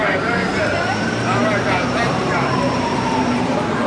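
Street crowd chatter with a heavy vehicle passing. Its engine hums low, and a long whine rises and then slowly falls in pitch, with a thin high tone that stops shortly before the end.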